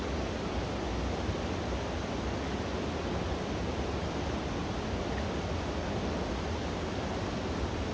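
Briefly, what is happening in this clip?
Steady rushing of fast-flowing river water, an even hiss with no breaks or separate sounds.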